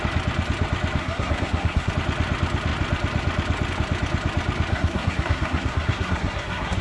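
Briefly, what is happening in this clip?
Honda GX340 single-cylinder engine idling steadily with an even rapid beat.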